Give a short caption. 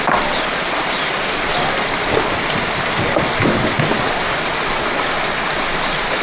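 Mountain stream running steadily, with a few sharp knocks now and then.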